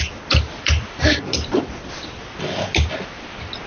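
A string of faint, irregular computer clicks as the presentation slides are clicked through.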